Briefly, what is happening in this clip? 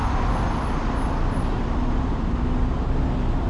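Car driving along town roads.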